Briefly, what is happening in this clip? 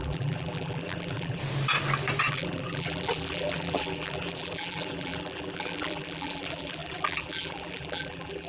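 Minced mutton keema sizzling and frying in a metal pot while it is stirred, the spatula scraping and clacking against the pot's sides in irregular sharp knocks.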